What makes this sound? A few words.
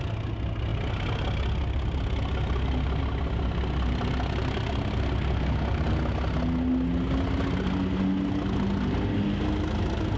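diesel locomotive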